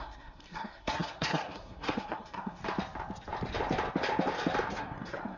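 Quick, irregular pats and taps of hands flattening acorn-flour dough rounds on a large metal griddle tray.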